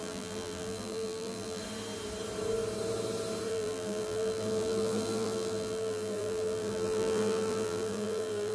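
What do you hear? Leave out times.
Upright vacuum cleaner running steadily on carpet, its motor a constant hum under a rushing hiss.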